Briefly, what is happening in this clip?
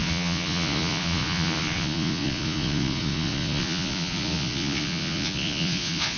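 Minced pork, red chilies and fava beans sizzling in a hot wok while a metal spatula stirs and scrapes through them.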